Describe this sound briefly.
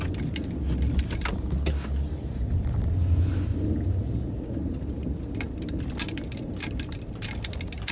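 A vehicle driving over snow-covered lake ice, heard from inside the cab.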